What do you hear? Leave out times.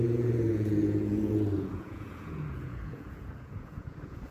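A motor vehicle passes on the street.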